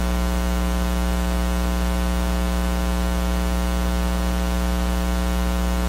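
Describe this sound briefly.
Steady electrical mains hum with its stack of overtones over an even static hiss, unchanging throughout. The recording's audio carries no sound of the room, only this hum.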